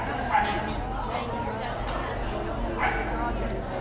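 A dog barking a few short times during an agility run.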